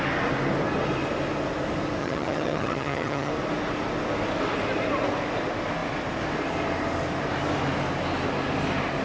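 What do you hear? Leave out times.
Perun MDS-170 electric multi-rip circular saw machine (two 45 kW motors) running with a steady hum.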